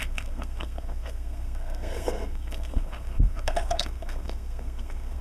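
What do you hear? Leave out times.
Close-miked chewing and mouth sounds of someone eating rice and fried fish by hand, with many small wet clicks and smacks.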